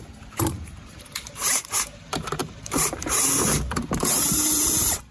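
Cordless drill-driver backing screws out of a plastic vacuum base, with a few short runs and knocks, then two longer runs of about a second each from about three seconds in.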